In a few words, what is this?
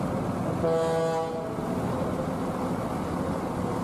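bus horn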